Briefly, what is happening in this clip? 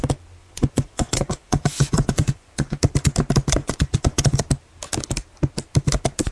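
Typing on a computer keyboard.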